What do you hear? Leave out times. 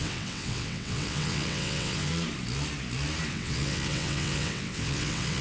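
Chainsaw running at high speed, its pitch sagging and recovering several times.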